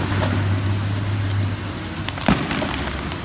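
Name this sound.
fireworks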